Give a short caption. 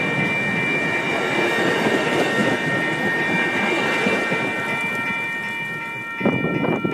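Commuter rail passenger coaches rolling past, their wheels rumbling and clattering over the track.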